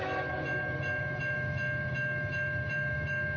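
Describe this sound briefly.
Railroad crossing bells ringing steadily while an approaching Norfolk Southern freight locomotive sounds its horn in several blasts.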